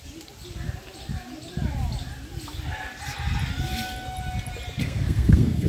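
A bird calling: a rising call that settles into one long held note about halfway through, over low rumbling handling noise that grows louder near the end.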